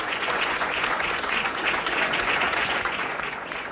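Crowd applauding, many hands clapping steadily; it tapers off near the end.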